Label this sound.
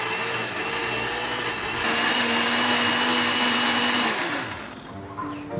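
blender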